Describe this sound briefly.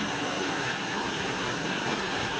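Cummins ISX diesel engine of a Kenworth T800 idling steadily with the hood tilted open.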